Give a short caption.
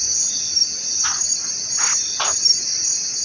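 Night-time chorus of crickets and other insects: a steady, high-pitched trilling.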